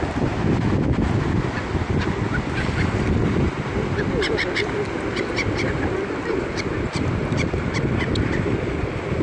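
Gulls giving many short, sharp calls over a pond, mostly in the middle of the stretch, above a steady low rumble of wind on the microphone.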